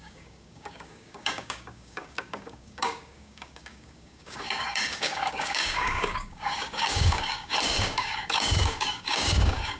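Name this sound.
axle puller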